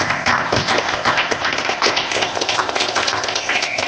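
A small group of people clapping, a quick irregular patter of hand claps, over a steady low hum.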